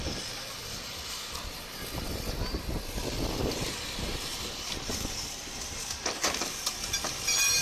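An engine running under the chatter of a crowd. There are a couple of sharp knocks about two-thirds of the way through and a brief high squeal near the end.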